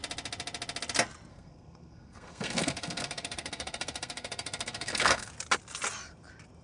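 A car's ignition key turned twice on a dead battery: each time the starter solenoid chatters in rapid, even clicking for about two and a half seconds, with a steady tone beneath, and the engine does not crank. A couple of single clicks follow as the key is let go.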